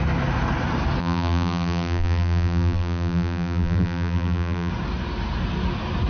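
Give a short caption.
Road traffic passing close by on a city street.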